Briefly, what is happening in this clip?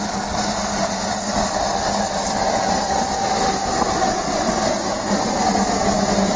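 Narrow-gauge steam locomotive No. 190 Lyd, a 2-6-2 tank engine, moving slowly with steady hissing steam from its open cylinder drain cocks.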